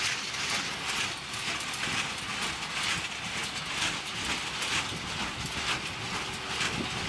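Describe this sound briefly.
New Holland 273 small square baler running behind a tractor, baling hay into small square bales, its mechanism knocking in a steady rhythm over the tractor's engine rumble.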